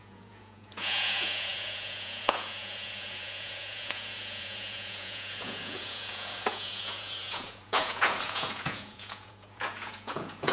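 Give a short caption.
TIG welding arc on a stainless steel pie-cut pipe joint.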